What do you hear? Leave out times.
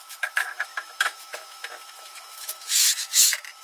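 Metal parts being handled: irregular sharp clinks and knocks with scraping between them.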